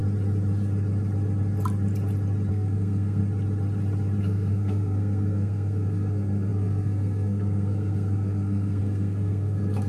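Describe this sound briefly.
Electric pottery wheel running with a steady low hum from its motor as it spins, with a few faint clicks on top.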